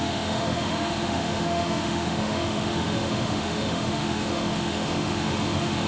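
Steady mechanical hum over a hiss, with a few held tones; it does not change.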